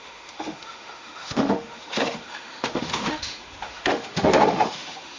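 Sawn wooden planks knocking and clattering against one another as they are shifted, in several separate knocks about a second apart, the longest near the end.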